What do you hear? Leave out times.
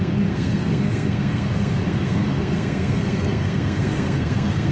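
Steady low engine drone that grows louder throughout, from a crop-duster airplane spraying the field together with a CSX freight train rolling past.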